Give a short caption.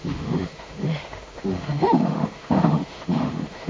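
Eight-week-old Rhodesian Ridgeback–Saint Bernard cross puppies growling in play while tugging at a sock.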